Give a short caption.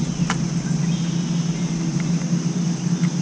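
Steady low electric hum from a bass boat's bow-mounted trolling motor, under a steady high insect drone from the trees.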